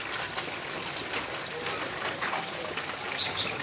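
Snails in coconut milk simmering and bubbling in a wok as the sauce reduces and thickens, with a few light clicks and a sharp knock near the end.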